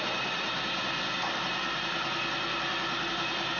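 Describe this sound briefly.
Belt-driven piston air compressor running steadily, a continuous machine hum with a few steady tones.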